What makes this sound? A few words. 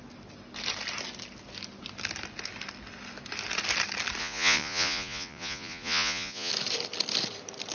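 food packaging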